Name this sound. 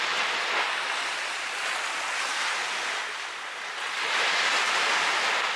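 ocean waves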